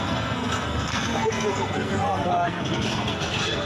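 Busy street-market background: a steady low rumble of traffic under people talking nearby.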